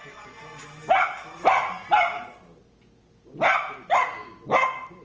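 Cocker spaniel puppy barking: six sharp barks in two quick bursts of three, the second burst starting about halfway through.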